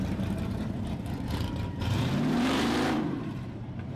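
A classic muscle car's engine running as the car drives slowly past, revved once a little past two seconds in, its pitch rising and falling back.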